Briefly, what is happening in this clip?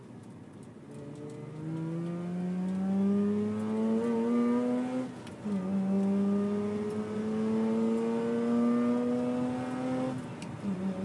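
Mazda RX-8's twin-rotor Renesis rotary engine, heard from inside the cabin, under hard acceleration on track.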